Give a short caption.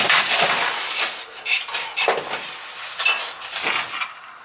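Metal clinking and clattering in irregular clusters of sharp clicks as gloved hands work a sheet-metal boiler aquastat control box, its housing, screws and wiring.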